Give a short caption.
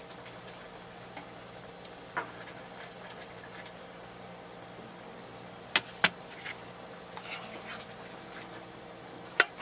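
Steady low hum of kitchen machinery with scattered clicks and taps as a plastic spoon scoops and scrapes filling from a stainless steel pan into pie shells.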